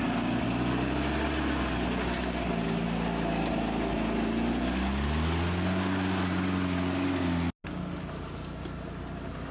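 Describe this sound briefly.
Off-road 4x4 engines revving up and down repeatedly as the vehicles push through deep forest mud, in three separate passes cut together.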